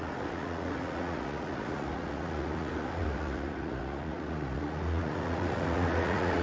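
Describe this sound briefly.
Road traffic: cars passing close by one after another, each rising and fading, with tyre hiss on a wet road.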